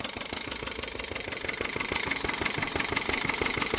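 Small lawn mower engine running steadily on gasoline vapor drawn through a sock-stuffed jar, with a rapid, even firing. The vapor is hot and dry and extra air leaks in, a lean mixture that the owner expects to eventually stall it.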